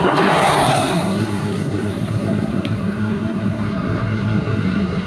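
A steady low engine hum, as of a motor vehicle running, with a brief louder swell of noise about half a second in.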